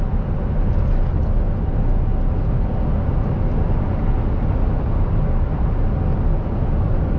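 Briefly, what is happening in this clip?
Mercedes-Benz Actros truck's diesel engine and road noise while driving: a steady low rumble that stays even throughout.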